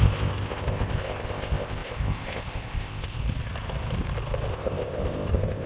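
Troy-Bilt Storm 2410 two-stage snowblower's Powermore engine running steadily under load as the machine is pushed through deep snow.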